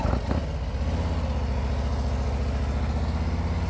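Harley-Davidson touring motorcycle's V-twin engine idling just after being started, with an even pulsing beat. The engine note wavers for a moment in the first second, then settles into a steady idle.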